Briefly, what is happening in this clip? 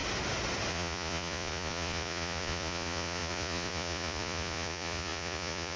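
Water spilling through a gated concrete dam's spillway and over the weir below, a steady, unbroken rushing noise.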